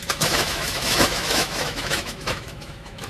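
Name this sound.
rustling bags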